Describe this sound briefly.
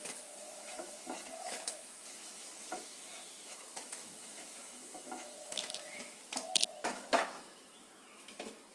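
Hot oil sizzling in a kadhai as golden-brown fried fara pieces are lifted out with a spatula. Now and then the spatula knocks sharply against the pan.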